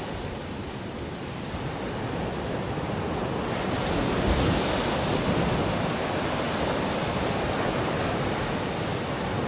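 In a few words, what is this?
ocean waves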